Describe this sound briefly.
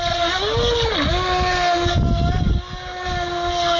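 Radio-controlled speedboat's motor running at a steady high pitch as the boat circles on the water.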